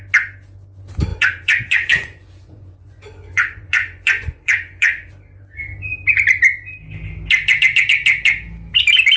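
Yellow-vented bulbul giving sharp, loud 'chuk' calls in quick groups of three or four. About seven and a half seconds in they speed into a fast run and then a rapid chattering trill lasting about two seconds. These are the agitated, combative 'cuk cuk' calls of a bird worked up to fight.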